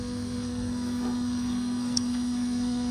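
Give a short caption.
A steady hum: one unchanging low tone with a fainter higher one, over a faint low background noise.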